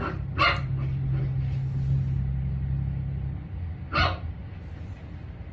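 A pet dog barking in short sharp yaps while playing with a cat: two quick barks near the start and one more about three and a half seconds in, over a low steady rumble.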